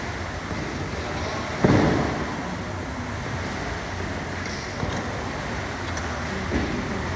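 Steady hiss of a large gym hall, with one sharp, loud thud about one and a half seconds in and a few faint knocks later.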